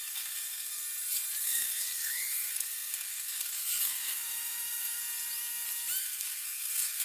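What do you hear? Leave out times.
Quayside location sound sped up about forty times with the timelapse, turned into a high-pitched buzzing hiss full of rapid clicks and short chirps.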